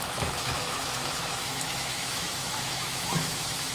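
Sardine sauce simmering and sizzling in a nonstick pan on a gas burner under freshly added slices of patola (sponge gourd), a steady hiss. Two soft knocks come about half a second in and just before the end.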